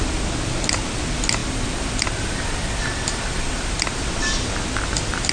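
Computer mouse clicking: about six sharp single clicks, irregularly spaced.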